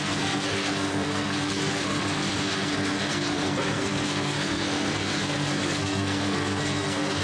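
Jets of a whirlpool bathtub running: a steady rush of churning water with the circulation pump's even hum underneath.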